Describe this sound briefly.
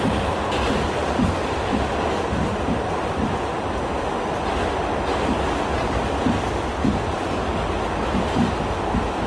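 New York City subway D express train heard from inside the car while running between stations: a steady rumble and rattle with scattered wheel clicks and knocks.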